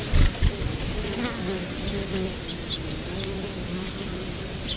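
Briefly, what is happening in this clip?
A flying insect buzzing, its hum wavering in pitch.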